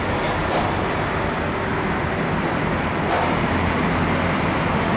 Kaohsiung, Taiwan - in the street
Restaurant are cleaning and washing dishes, Traffic Noise, Sony Hi-MD MZ-RH1, Sony ECM-MS907